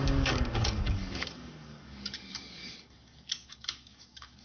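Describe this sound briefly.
Light metallic clicks and clinks of a wrench and hand working 10 mm bolts off an oil cooler bracket, irregular and scattered.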